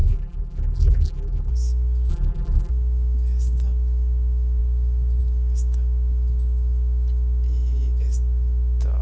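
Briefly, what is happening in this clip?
Steady electrical mains hum with a ladder of overtones, picked up by the recording microphone, with scattered faint computer mouse clicks over it.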